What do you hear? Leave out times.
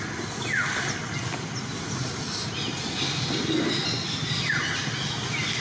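Four short, falling chirps from an animal over a steady low background noise.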